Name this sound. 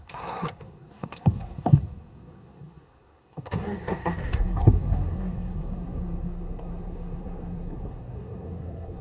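car engine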